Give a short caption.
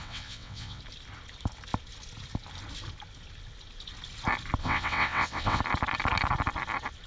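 Water from a handheld bathing sprayer rinsing a wet standard poodle puppy's coat and running off into the tub.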